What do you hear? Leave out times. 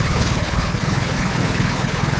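Homemade karakat's engine running steadily as the vehicle drives through boggy ground, its exhaust going through a Zhiguli car muffler mounted on the front fender.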